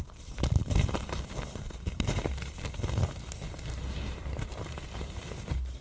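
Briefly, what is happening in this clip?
Pressed blocks of black iron oxide powder being crushed, crunching and crumbling in dense, irregular crackles over soft low thuds.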